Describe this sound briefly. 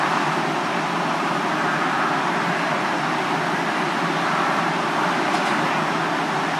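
DART light rail train standing at the platform with its equipment running, a steady, even noise that neither rises nor falls. There are a few faint clicks.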